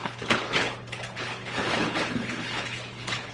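Crinkling and rustling of plastic instant-noodle packets and grocery bags as items are pulled out and handled, in irregular bursts.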